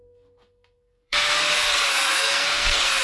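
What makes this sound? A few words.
power tools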